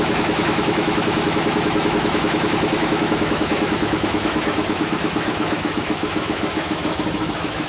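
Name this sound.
stationary engine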